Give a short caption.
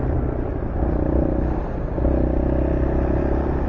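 Honda SL230's single-cylinder four-stroke engine pulling at part throttle on the move through an aftermarket muffler, its note swelling and easing with the throttle a few times. The carburettor has been re-jetted to suit the new muffler.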